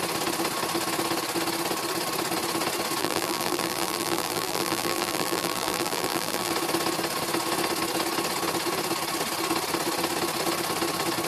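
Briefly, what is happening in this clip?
CNY E900 computerized embroidery machine stitching a design: the needle runs in rapid, even strokes over a steady hum while the hoop shifts, without stopping. It runs smoothly, with no hitches, after a cleaning and a new power supply.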